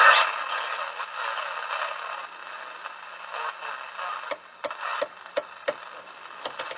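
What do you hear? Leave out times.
Cobra 29 LTD ST CB radio receiving static and hiss as its channel selector is turned through the channels, with scattered clicks.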